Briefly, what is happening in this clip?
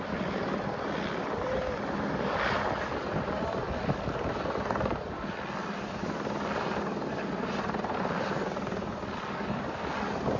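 Helicopter flying overhead, a steady droning rotor and engine sound.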